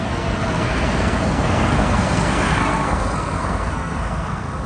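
Large farm tractor's diesel engine running as it drives past close by, pulling a trailer. The sound swells to a peak about halfway through and then fades.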